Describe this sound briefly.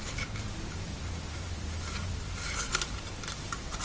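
Hands handling a small plastic Wi-Fi router: scattered light clicks, scrapes and rubbing as it is turned over, its antennas are folded down and it is set down on a table.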